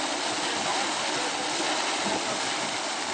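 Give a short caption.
Fountain jet spraying and falling into a shallow pool, a steady rush of water.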